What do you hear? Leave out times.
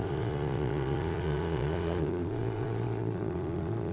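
Yamaha R15 V3's 155 cc single-cylinder engine running through an aftermarket R9 racing exhaust, loud, while the motorcycle accelerates.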